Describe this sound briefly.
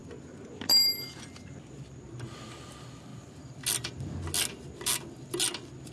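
Combination wrench and nuts clicking against the steel of the shock absorber's lower mount as its mounting nuts are tightened.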